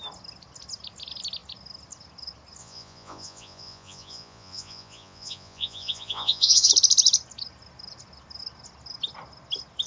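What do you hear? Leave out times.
Singing bush lark (Horsfield's bushlark) singing: long runs of quick, high chirps and downward-sliding whistled notes.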